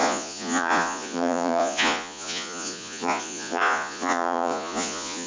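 Miniature pinscher barking repeatedly at a toy ball, short barks coming about every half second with brief pauses between them.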